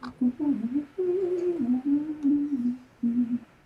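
A woman humming a slow, wordless prayer tune (a niggun) in a few short phrases that rise and fall, stopping a little before the end.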